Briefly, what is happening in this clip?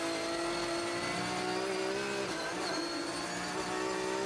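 Porsche 911 GT3 Cup (991.2) race car's naturally aspirated flat-six, heard from the cockpit under hard acceleration.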